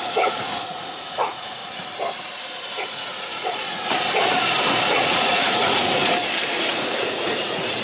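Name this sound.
steam locomotive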